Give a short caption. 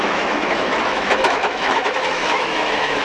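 Rally car's engine and road noise heard from inside the cabin at speed, loud and steady, the engine note shifting as the car threads a hay-bale chicane.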